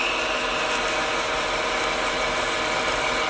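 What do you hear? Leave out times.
A large twist drill boring through steel plate in a drilling machine.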